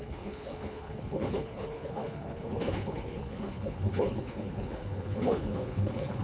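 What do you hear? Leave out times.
Inside a Hankyu 9000-series electric train on the move.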